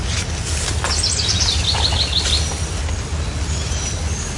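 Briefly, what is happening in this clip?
Birds singing.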